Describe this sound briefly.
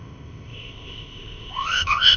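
Rose-ringed parakeet calling.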